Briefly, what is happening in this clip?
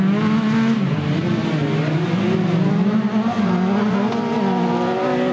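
Several autocross race cars on a dirt track, their engines revving hard, the pitch rising and falling over and over as they accelerate and lift, with more than one engine heard at once.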